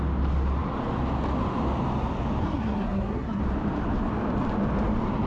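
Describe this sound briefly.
City street ambience: a steady hum of road traffic, with people's voices nearby.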